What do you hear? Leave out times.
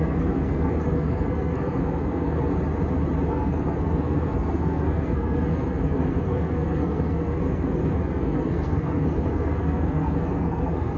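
Airbus A321 airliner cabin noise in cruise flight: a steady low drone of engines and rushing air, unchanging throughout.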